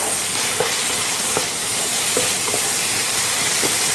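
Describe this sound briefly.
Mutton and sambar onions sizzling in a nonstick pan as a wooden spatula stirs them.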